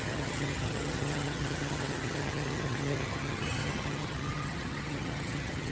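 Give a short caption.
Road traffic running steadily, with a low engine rumble and a few short horn toots.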